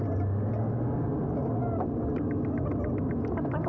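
Car driving on a road, heard from inside the cabin: a steady low rumble of engine and tyre noise with scattered light ticks.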